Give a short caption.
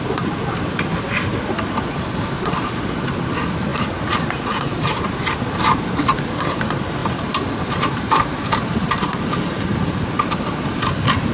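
Hand tool clicking against the metal fittings of a small single-cylinder diesel engine.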